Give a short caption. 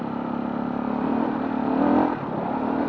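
Off-road motorcycle engine under way on a forest trail, revving up and down with the throttle, with brief drops in pitch and loudness each time the throttle closes.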